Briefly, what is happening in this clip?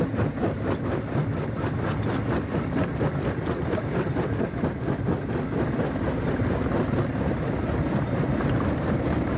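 Jaw crusher running and breaking stone: a steady, heavy mechanical rumble with a dense, irregular clatter of knocks as rock is cracked and crushed between the jaws.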